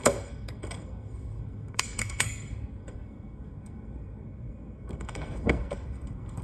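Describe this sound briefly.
Sharp clicks and knocks.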